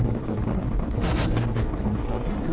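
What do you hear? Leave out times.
Steady, loud rush of airflow buffeting the small onboard FPV camera microphone of an RC plane in flight, with a few short crackles of radio static.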